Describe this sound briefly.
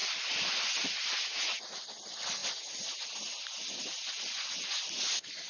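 Gravity-feed airbrush spraying nitrocellulose grey primer thinned 1:1 with N.C thinner: a hiss of air and paint mist that swells and eases.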